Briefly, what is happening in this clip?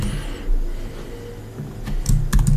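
Typing on a computer keyboard.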